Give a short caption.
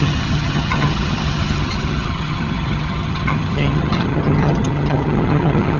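Truck-mounted boat loader running as it lowers a boat from the truck's roof rack down to the ramp: a steady motor whine over a low rumble.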